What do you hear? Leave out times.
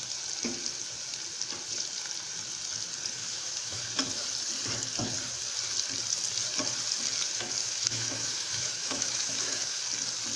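Sliced onions sizzling in hot oil in a pan, sautéed toward browning, while a spatula stirs them with frequent scrapes and taps against the pan.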